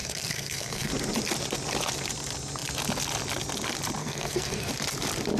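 Clear plastic parts packaging crinkling and tearing as it is pulled free and opened by hand, with a run of irregular crackles.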